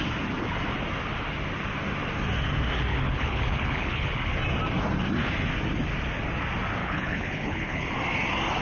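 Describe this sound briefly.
Steady street traffic.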